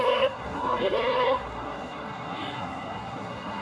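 Steady city street traffic noise from cars, cabs and buses. In the first second and a half a woman's high, drawn-out voice with a wavering pitch rises over it.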